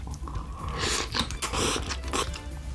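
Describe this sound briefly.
Close-miked eating sounds: crunching bites and chewing, in irregular sharp crackles.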